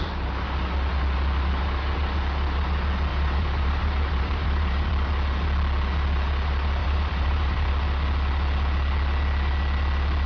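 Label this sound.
diesel engine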